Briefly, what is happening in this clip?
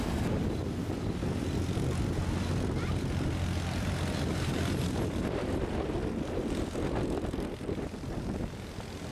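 Heavy storm surf breaking.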